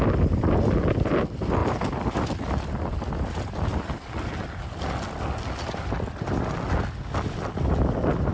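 Wind buffeting the microphone on the back seat of a moving motorbike, mixed with the bike's engine and its tyres rumbling over cobblestones as it rolls downhill.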